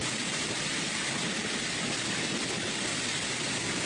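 Floodwater rushing across a street in heavy rain: a steady, even rushing noise that starts abruptly a moment in.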